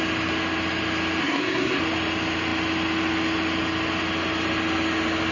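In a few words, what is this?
garbage truck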